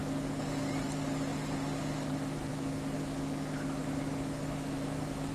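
Steady low mechanical hum: two low tones over a hiss, unchanging.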